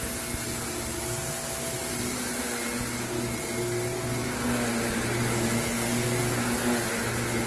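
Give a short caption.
Shark upright vacuum cleaner running steadily on carpet with a constant motor hum and whine, crunching and crackling as it sucks up a pile of shredded bits and lint.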